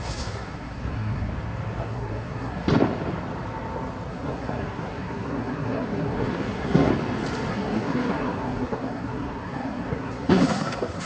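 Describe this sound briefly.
Distant fireworks.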